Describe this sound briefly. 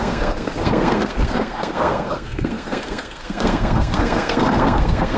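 Specialized Turbo Levo e-mountain bike descending a rough trail.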